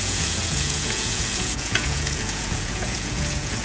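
Chopped onions sizzling in hot oil in a frying pan while being stirred with a wooden spatula, with a couple of light clicks from the spatula about one and a half seconds in.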